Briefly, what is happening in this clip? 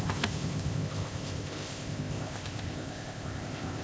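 A vehicle engine running steadily, heard as a low even hum, with a few faint clicks.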